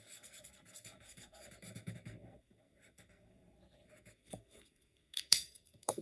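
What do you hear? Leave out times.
Felt-tip markers scratching across paper in three stretches of colouring strokes, with a few sharp clicks in the gaps between them as one marker is swapped for another.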